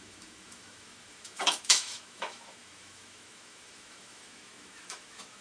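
Three sharp clicks about one and a half seconds in, then a few fainter ticks near the end, as the PCB control board is pressed into place in a Brother PR620 embroidery machine.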